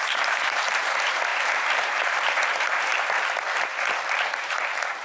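Audience applauding, many hands clapping, tapering off near the end.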